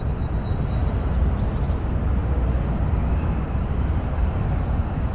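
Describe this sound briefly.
Outdoor city-park ambience: a steady low rumble of distant traffic, with small birds chirping now and then.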